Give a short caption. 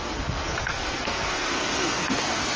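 Wind rushing through the surrounding forest trees: a steady hiss that slowly grows louder.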